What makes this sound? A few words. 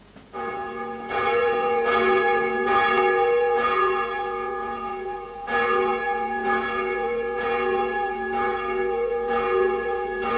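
church bell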